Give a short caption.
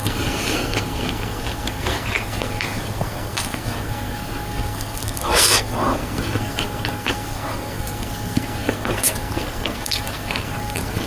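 Close-miked eating of white rice and frank ham: steady irregular chewing with wet mouth smacks and light clicks of wooden chopsticks.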